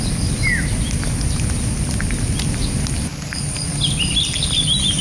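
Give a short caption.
Outdoor nature ambience after rain: a steady high-pitched insect drone.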